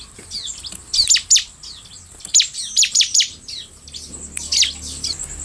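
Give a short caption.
Bar-winged prinia (ciblek) calling.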